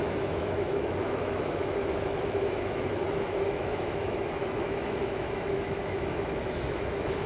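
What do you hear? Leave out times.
Steady running noise of a North East Line C751A metro train, heard from inside the passenger car, with a steady hum underneath.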